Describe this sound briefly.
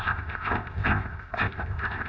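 Water rushing and splashing along a Laser dinghy's hull as it sails fast through choppy water, with irregular slaps of spray. Wind buffets the deck-level microphone in a steady low rumble under it all.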